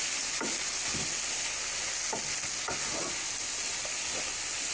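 Basmati rice and vegetables sizzling in hot oil in a pot as the rice is toasted before the water goes in, stirred with a wooden spatula. A steady frying sizzle runs throughout, with a few short knocks of the spatula against the pot.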